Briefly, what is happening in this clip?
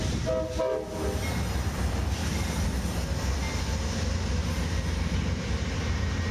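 Amtrak passenger train passing close by, led by a GE Genesis diesel locomotive.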